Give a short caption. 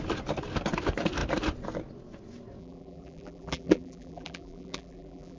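Hand-pulled string vegetable chopper being worked in quick pulls.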